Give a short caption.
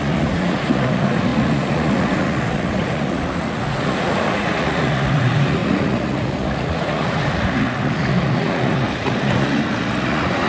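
Jet ski engine running at changing revs as it carves turns, its pitch rising and falling, over a steady wash of wind and water.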